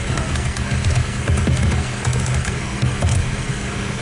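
Computer keyboard keys tapped in a quick, irregular series as text is typed and deleted, over a low steady hum.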